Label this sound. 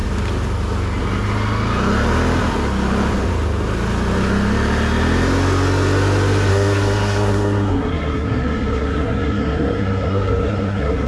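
ATV engine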